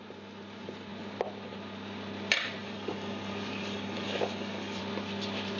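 Metal spoons clicking and scraping against a batter bowl and mini cupcake cases while batter is spooned out, a few separate clicks with the sharpest about two and a half seconds in, over a steady low hum.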